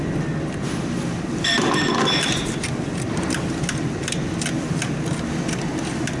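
Small metallic clicks and clinks of hand tools being worked on top of a car engine, irregular and light, with a louder clatter about one and a half seconds in, over a steady workshop background hum.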